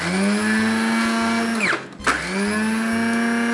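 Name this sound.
food chopper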